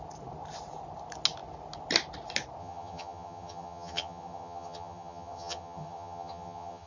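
Scattered sharp clicks and snips as plastic toy lipstick tubes are handled and metal scissors cut off the lipstick tips, over a faint steady hiss that stops near the end.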